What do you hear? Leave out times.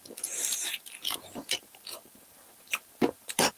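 Close-up eating noises: chewing with irregular sharp clicks and taps.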